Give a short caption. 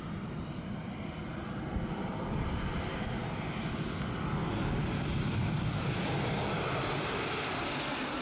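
Boeing 737-800 airliner's CFM56 turbofan engines on final approach, growing steadily louder as the jet comes in low.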